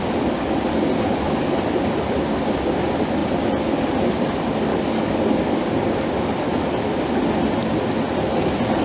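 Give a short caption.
Mountain creek rushing over a small rock cascade into a pool: a steady, even rush of water.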